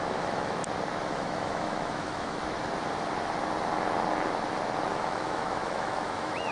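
Leonardo AW189 coastguard rescue helicopter hovering close by: a loud, steady rush of rotor and turbine noise.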